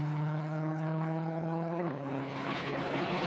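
Ford Focus WRC rally car's turbocharged four-cylinder engine held at steady high revs through a corner. Its note drops abruptly about two seconds in, and a rising hiss follows as the car goes by.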